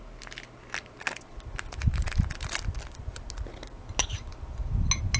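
Crinkling, crackling and tearing of packaging as a cardboard chocolate advent calendar door is pushed open and the wrapped chocolate inside is handled, with a string of sharp clicks and a few low handling bumps.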